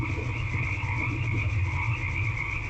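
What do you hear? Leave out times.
A steady chorus of frogs calling.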